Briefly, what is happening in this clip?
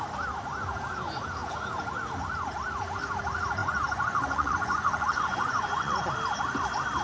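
Police vehicle siren on a fast yelp.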